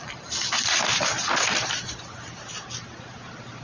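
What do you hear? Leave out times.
Lined notebook paper rustling and crinkling as handwritten pages are lifted and turned by hand, in two short bouts.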